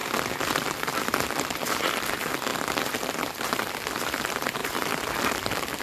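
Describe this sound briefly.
Steady rain falling, a dense, even spread of countless small drop hits.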